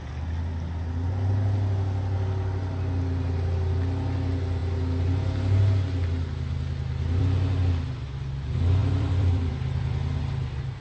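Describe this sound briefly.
Toyota Tundra pickup engine revving in repeated surges that rise and fall, as the truck reverses up an icy driveway into a garage.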